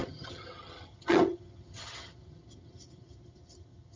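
Gloved hands handling a steel turbo manifold on a workbench: one sharp knock about one and a half seconds in, brief rubbing and rustling around it, and faint light ticks after.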